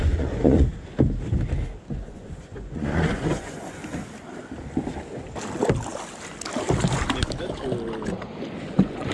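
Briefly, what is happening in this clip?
Kayak paddle strokes splashing and water sloshing against a WaveHopper kayak's hull, in uneven bursts.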